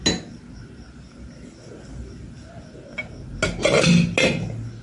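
A ceramic plate being set over a glass bowl as a lid: a quick run of clinks and a clatter of china against glass about four seconds in, after a single sharp knock near the start.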